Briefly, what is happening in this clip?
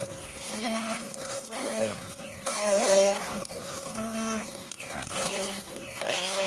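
Electric blender run in short pulses on aloe vera gel, malunggay leaves and ice cubes.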